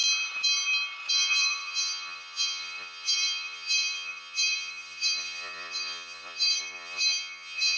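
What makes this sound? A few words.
bell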